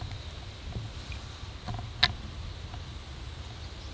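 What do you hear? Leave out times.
Shallow creek water splashing as a landed Australian bass is let go: a few short splashes.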